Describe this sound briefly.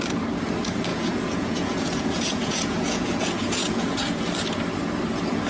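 Scissors snipping through paper in short, irregularly spaced cuts.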